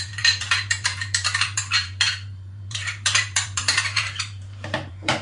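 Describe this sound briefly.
Spoon scraping yogurt out of a small plastic pot into a plastic blender jar: quick clicking scrapes in four runs with short pauses between them.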